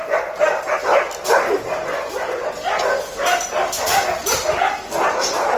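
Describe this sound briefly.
A pack of huskies yipping and barking together in a continuous, overlapping clamour of short calls.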